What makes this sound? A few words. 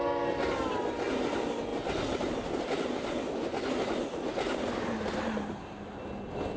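passenger train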